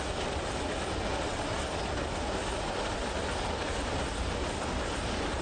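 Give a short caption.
Freight train of hopper wagons rolling past close by: a loud, steady rumble and clatter of steel wheels on the rails.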